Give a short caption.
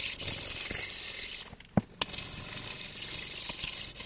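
A flat abrasive stone rubbed back and forth over the machined cast-iron surfaces of a milling vise body, a steady scraping hiss in two long stretches, stoning off burrs before the surfaces are measured. A few sharp knocks come before it as the heavy vise body is handled and turned over.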